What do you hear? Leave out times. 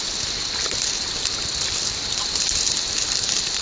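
Steady sizzling hiss with scattered small crackles from a small open cooking fire, with a steady high-pitched tone behind it.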